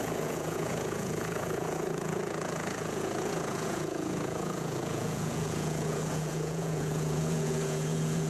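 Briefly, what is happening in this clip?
Bell 429 twin-turbine helicopter lifting off: steady turbine whine and rotor noise.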